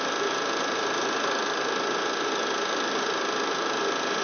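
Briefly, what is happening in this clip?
Home-movie film projector running, a steady mechanical whirring and clatter that holds unchanged throughout.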